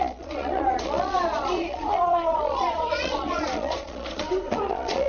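Young children's high-pitched voices chattering and calling out over one another, rising and falling in pitch without a break.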